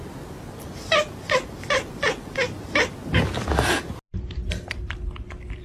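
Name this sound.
cat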